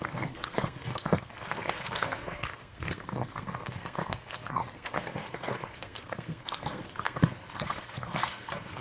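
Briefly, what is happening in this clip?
Pugs licking each other's faces: a continuous, irregular run of small wet smacking and clicking mouth noises.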